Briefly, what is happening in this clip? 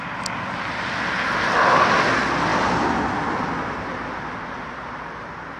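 Road traffic: a vehicle passing close by.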